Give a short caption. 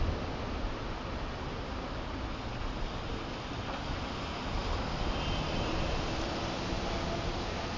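City street traffic noise.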